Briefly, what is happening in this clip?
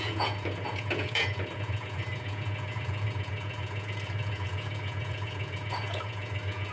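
Metal spatula scraping and clinking against a metal wok as a watery potato curry is stirred. There are a few sharp clinks.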